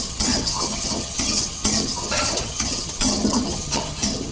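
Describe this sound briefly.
A metal ladle stirs and scrapes garlic, green chilli and onion frying in oil in a wok, with a steady sizzle and many quick clinks against the pan.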